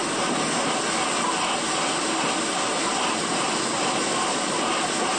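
GWR 2800-class 2-8-0 steam locomotive No. 2857 running slowly, heard from its front: a steady hiss of steam with faint regular pulses.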